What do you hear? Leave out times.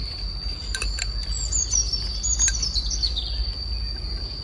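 Outdoor garden ambience: birds chirping with short falling calls, over a steady high-pitched insect drone.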